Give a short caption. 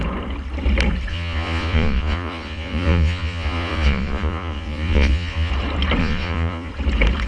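Quadruple racing scull being rowed at race pace.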